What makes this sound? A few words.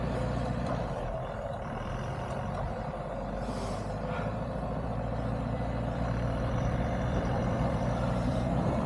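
car engine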